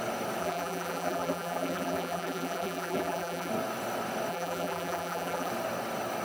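Bridgeport milling machine spindle running steadily, with a small drill bit cutting a hole in a metal crosshead.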